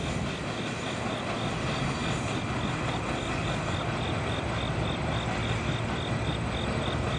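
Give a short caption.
Intermodal container well cars rolling past, their steel wheels clicking over the rail joints under a steady rush of rolling noise.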